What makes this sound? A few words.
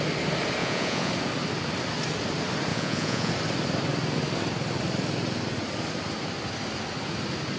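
traffic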